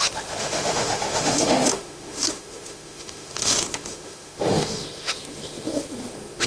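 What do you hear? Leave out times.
Zebra finches calling in a cage: irregular short bursts of nasal, buzzy calls with quiet gaps between them.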